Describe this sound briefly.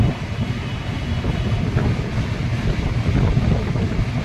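A passenger train crossing a steel truss rail bridge overhead: a steady low rumble with irregular clattering, mixed with wind noise on the microphone.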